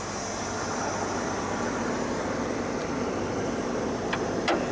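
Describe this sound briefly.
The Lincoln's 460 V8 idling steadily.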